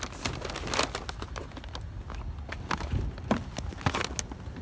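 Handling noise from a handheld phone: scattered clicks and light knocks with rustling over a low rumble, going quieter just before the end.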